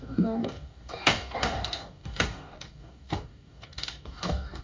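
Plastic Lego bricks clicking and knocking as a picture panel is handled and pressed onto a Lego easel: a string of faint, irregular clicks.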